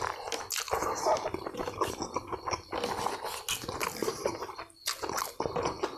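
A person chewing a mouthful of food close to a clip-on microphone, with irregular sharp mouth clicks.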